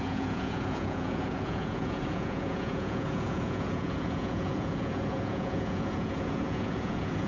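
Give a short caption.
FMWorld WD102 Pro rice combine harvester running steadily while parked, its engine and threshing machinery making a loud, even din with a rattle. The abnormal noise is one the men around it put down to the fan blades rubbing.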